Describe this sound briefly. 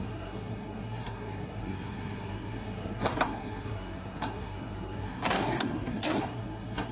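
Diesel engine of a SANY compact hydraulic excavator running steadily under work as it digs.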